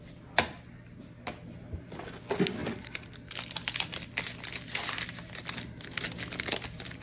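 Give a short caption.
Plastic wrapper of a Panini Contenders football card pack being torn open and crinkled.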